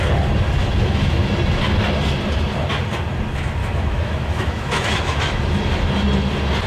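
Covered hopper cars of a freight train rolling past, a steady low rumble of steel wheels on rail broken by a few sharp clacks.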